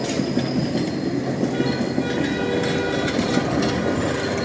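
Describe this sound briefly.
Trams running along street track: a steady rumble of wheels and running gear.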